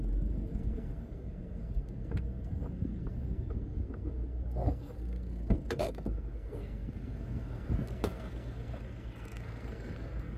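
Cab interior noise of a Hyundai truck on the move: a steady low engine and road rumble, with a few clicks and knocks about halfway through.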